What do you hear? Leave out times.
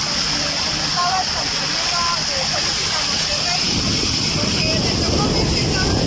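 Wind rumbling on the microphone over a steady hiss while moving across floodwater.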